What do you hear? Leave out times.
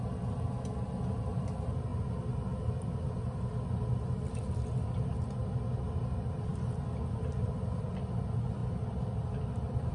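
Stovetop cooking: onions caramelising in an enamelled cast-iron pot, stirred with a wooden spoon, over a steady low rumble.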